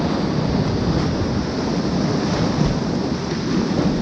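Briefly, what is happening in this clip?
Rushing whitewater of a creek in flood, a steady loud rapid surging around a kayak.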